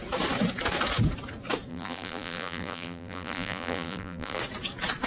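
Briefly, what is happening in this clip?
Plastic-sleeved packs of paper die cuts rustling and crinkling as they are handled and slid into a storage bin, in short scattered rustles.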